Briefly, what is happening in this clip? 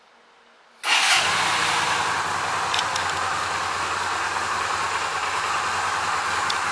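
A few light clicks.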